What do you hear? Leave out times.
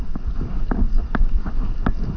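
Wind rushing over the microphone of a mountain bike rider on the move, with a steady low rumble and irregular sharp clicks and knocks from the bike.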